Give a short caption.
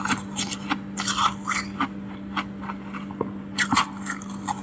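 Spoon scraping and scooping through thick freezer frost: a long run of short, crisp crunches.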